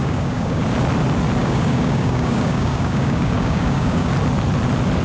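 Steady drone of a Zenith 750 Cruzer's Viking 130 engine and propeller in cruise flight, with wind noise, heard from inside the cockpit.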